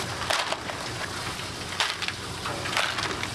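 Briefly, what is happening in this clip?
Shellfish being cleaned by hand, their shells clattering and grinding against one another.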